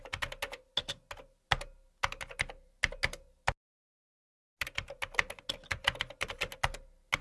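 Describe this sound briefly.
Fast typing on a computer keyboard.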